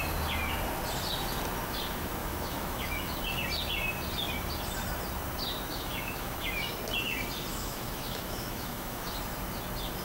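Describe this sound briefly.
Vintage SMC Laguna ceiling fan running with a soft steady hum, gradually getting quieter as the blades slow down. Small birds chirp now and then in the background.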